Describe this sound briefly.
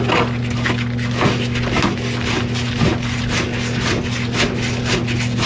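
Drain snake working in a grease-clogged kitchen drain line: rapid, irregular scraping and clicking of the cable over a steady motor hum.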